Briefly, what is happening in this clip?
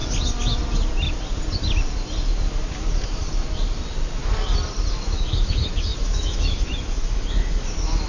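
Flying insects buzzing as they pass close by, swelling and fading several times, over a steady low rumble, with short high chirps scattered through.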